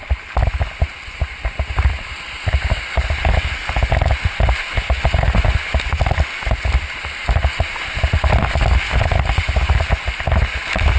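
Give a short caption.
Whitewater rushing and splashing around the bow of a decked whitewater racing boat running rapids, with dense irregular low thumps of water and buffeting hitting the bow-mounted camera.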